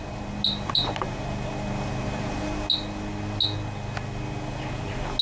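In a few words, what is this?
Geiger counter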